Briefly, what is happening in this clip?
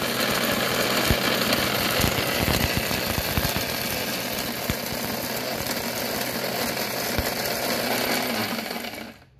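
DC mixer grinder running on battery power with its small stainless steel jar held down by hand: a loud, steady motor sound with a dense rattle.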